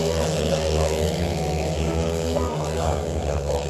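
Longtrack racing motorcycles' engines running steadily as the bikes circle the dirt oval, a continuous loud drone with layered engine tones.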